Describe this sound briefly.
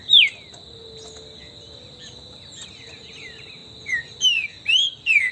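Green-winged saltator singing.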